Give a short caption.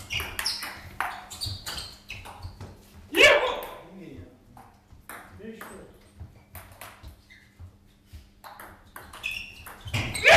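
Table tennis ball being played in doubles rallies: irregular sharp clicks of the ball against paddles and table. Voices talk between points.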